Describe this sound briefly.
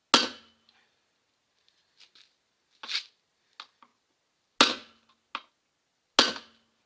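Metal-on-metal hammer blows.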